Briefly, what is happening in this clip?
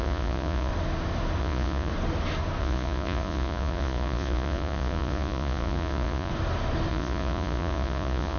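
Walt Disney World monorail running along its beamway, heard from inside the cabin: a steady low rumble with a constant hum of a few held tones and occasional light ticks.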